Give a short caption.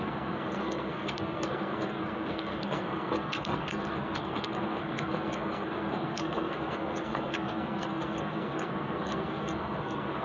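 A person eating rice and curry by hand: chewing and small mouth smacks, with scattered soft clicks, over a steady background hum.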